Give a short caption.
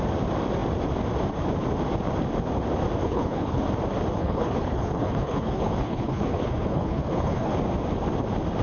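Steady, loud wind rush on the microphone of a motorcycle-mounted GoPro at motorway speed, with the bike's road noise underneath.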